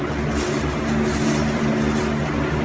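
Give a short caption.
Steady low electrical hum of a kitchen appliance.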